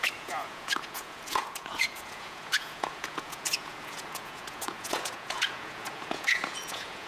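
Tennis ball being struck by rackets and bouncing on a hard court: a string of sharp pops at uneven spacing, the loudest about a second in and again about four and a half seconds in.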